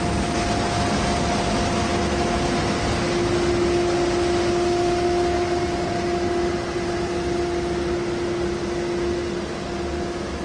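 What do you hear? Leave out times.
Volvo FL road sweeper truck at work, its suction fan and engine running in a steady, loud rushing drone with a constant whine.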